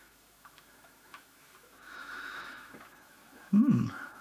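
Two faint plastic clicks as a ribbon-cable connector is worked loose, then a long breath out, and a short voiced hum from the man about three and a half seconds in.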